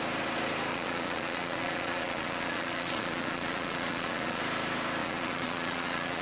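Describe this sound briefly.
Pressure washer running steadily, its high-pressure spray hissing on the asphalt driveway.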